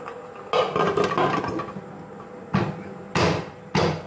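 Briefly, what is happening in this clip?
Aluminium pressure cooker lid being fitted and closed, with the whistle weight set on its vent: a series of metal clanks and knocks.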